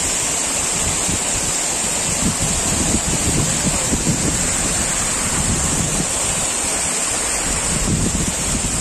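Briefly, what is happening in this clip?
Steady rush of water from a waterfall and small cascades spilling over rocks, with gusts of wind rumbling on the microphone.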